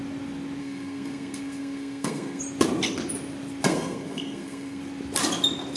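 Badminton rackets striking the shuttlecock in a doubles rally: about five sharp hits spaced roughly half a second to a second apart, with brief high squeaks of shoes on the court floor. A steady low hum runs underneath.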